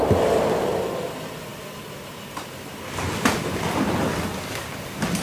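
Rushing background noise that is loudest at first and fades over about two seconds, then a quieter hum with a few sharp knocks and clicks, the loudest cluster near the end.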